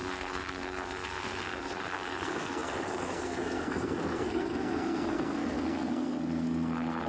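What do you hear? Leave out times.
Bell 206 JetRanger helicopter, with its two-bladed rotor and single turbine engine, flying low past: the rotor and turbine noise is loudest as it passes close by.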